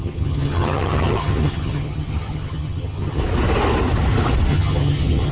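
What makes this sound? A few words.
ocean waves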